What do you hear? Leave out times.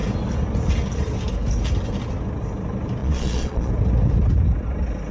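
Continuous low rumbling noise.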